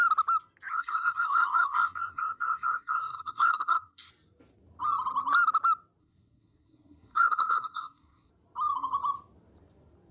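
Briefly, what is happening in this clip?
Zebra dove (perkutut) cooing over and over.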